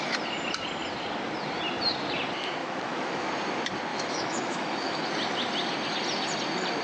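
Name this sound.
rushing noise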